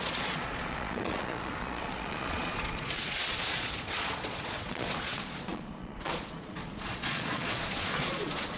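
A knife cutting a crusty bread roll on a wooden board, irregular scraping, crackling strokes with a few sharper knocks, over a faint low hum.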